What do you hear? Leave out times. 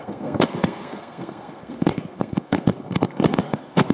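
Irregular sharp clicks and crackles.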